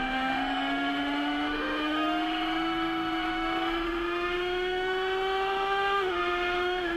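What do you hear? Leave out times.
Suzuki sport bike's engine running hard at high revs, heard from on board.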